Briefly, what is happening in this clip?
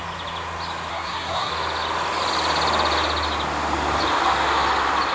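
Cicadas singing in pulsed, buzzing phrases.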